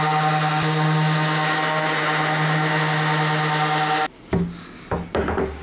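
A hand-held power tool's motor running at a steady speed, working on the bench top, then stopping abruptly about three and a half seconds in, followed by a few knocks and clatter.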